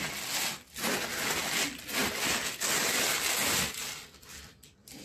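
Plastic packaging and bubble wrap crinkling and rustling as hands pull a bagged item out, in several bursts that die down about four seconds in to fainter rustling.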